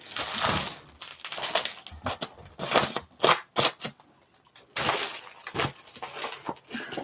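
Packing material rustling and crinkling as it is pulled off crystal turtles, with a few sharp clicks about three to four seconds in.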